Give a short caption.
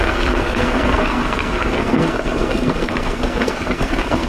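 A mountain bike rolling fast over a dirt and gravel trail.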